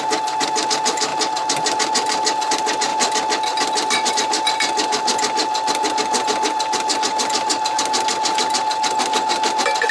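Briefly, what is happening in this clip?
Home embroidery machine stitching a single-line design through vinyl and stabilizer in the hoop. After a few clicks as it starts, it settles into fast, even needle strokes over a steady motor whine.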